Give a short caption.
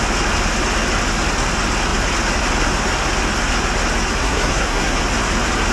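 An engine running steadily under a constant rushing noise.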